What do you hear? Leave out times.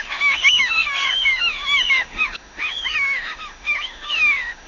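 A large flock of birds calling at once: a dense, unbroken chorus of short, overlapping calls.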